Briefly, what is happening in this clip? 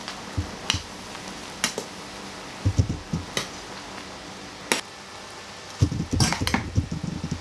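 Metal spoon stirring instant noodles in a small stainless steel pot.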